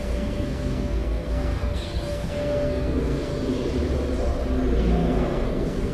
Church Matky Bozi pred Tynem
Walking the corridor from Oldtown square in noon direction the church. Tycho de Brahe came back from the trip recently.
Prague 5-Old Town, Czech Republic, 7 January 2011